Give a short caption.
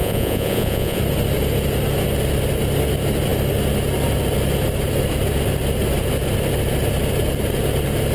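Helicopter in flight heard from inside the cabin: the rotor and engine run steadily, a constant loud low drone with faint steady high tones above it.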